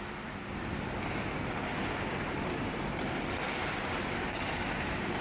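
Ice hockey skates scraping and hissing on rink ice, growing louder about three seconds in, over a steady low hum.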